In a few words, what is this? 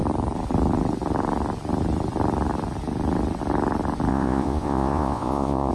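cat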